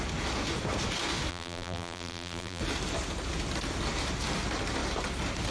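Steady hiss of water sprayers showering spray over the sea beside a pole-and-line fishing boat, over the low, steady drone of the vessel's engine, with frequent sharp knocks and slaps as fish and poles hit the deck and rail.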